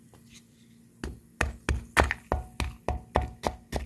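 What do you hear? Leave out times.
A stick pounding lumps of old lime mortar soaking in white vinegar in a tub, crushing them so they break down faster.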